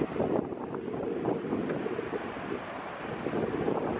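Wind blowing across the microphone, a steady rushing rumble with no voice.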